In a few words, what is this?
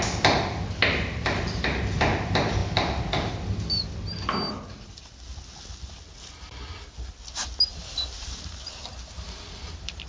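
piglet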